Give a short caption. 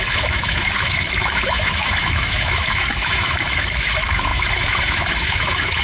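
Shallow stream water trickling and babbling over a pebble bed, a steady, even flow with a low rumble beneath.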